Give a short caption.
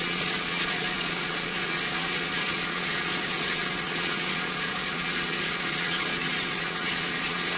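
A motor running steadily, with a thin high whine over a low hum.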